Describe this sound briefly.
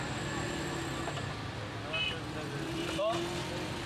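Steady street background of road traffic with people's voices.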